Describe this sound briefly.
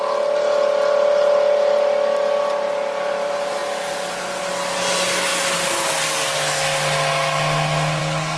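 VW Golf Mk1 engine running hard on a wet track, with the hiss of tyres through standing water.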